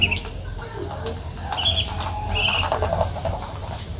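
Ducklings peeping: a few short, high calls, a second or so apart.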